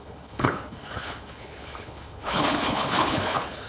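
Hands tossing and pressing chicken pieces in flour in a glass baking dish: one knock about half a second in, then a stretch of rubbing and scraping of flour-coated chicken against the dish.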